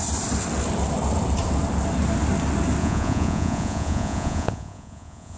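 Norfolk Southern EMD diesel locomotive running past slowly at the head of a freight train: a steady low engine throb under a hiss. About four and a half seconds in there is a click, the sound drops away for about a second, and then it returns.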